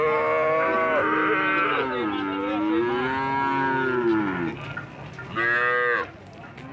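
Cattle mooing: one very long, drawn-out moo of about five seconds that dips and then rises in pitch, followed by a short moo and another starting near the end.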